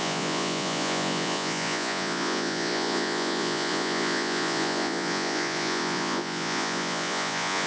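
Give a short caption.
Small blower engine running steadily, its speed wavering slightly.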